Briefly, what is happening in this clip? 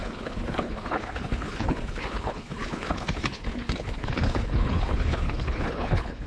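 Mountain bike riding down a dirt singletrack: wind buffeting the camera's microphone and tyres rumbling over the trail, with sharp clicks and rattles from the bike over bumps.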